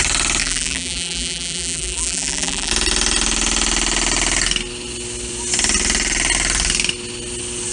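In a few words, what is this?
engraving tool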